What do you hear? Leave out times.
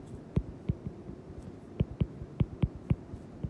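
Stylus tip tapping and clicking on a tablet's glass screen while writing: about a dozen short, sharp clicks at an uneven pace, over a faint steady background.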